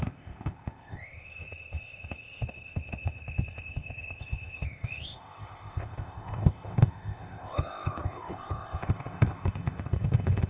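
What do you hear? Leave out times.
Fireworks display going off: a dense run of bangs and crackles from shells bursting overhead.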